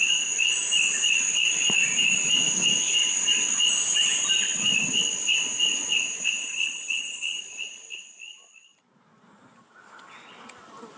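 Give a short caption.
Insects calling: a steady high whine over a lower, rapidly pulsing trill.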